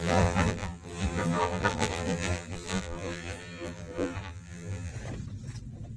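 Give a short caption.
Scattered clicks, knocks and rustling of hands working in a car dashboard's radio opening, pulling out the head unit and its wiring harness.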